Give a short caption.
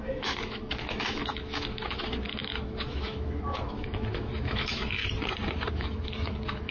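Hands handling plastic fishing-lure packaging.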